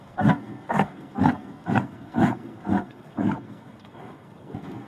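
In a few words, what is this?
zebra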